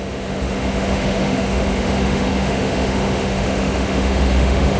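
A steady machine hum: one constant low tone over an even rumble, with no change in speed or pitch.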